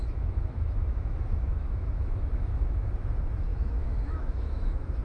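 Low, steady rumble of a twin-engine jet airliner's engines as it rolls away down the runway.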